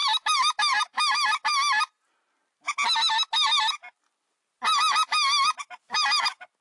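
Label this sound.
goose call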